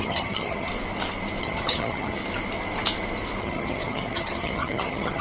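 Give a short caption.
Eating by hand: soft wet chewing and squishing of water-soaked rice (poita bhat) and fried fish, with scattered small clicks over a steady faint hum.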